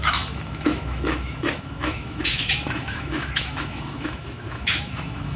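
A person chewing pieces of raw green papaya, with irregular short wet mouth clicks and smacks.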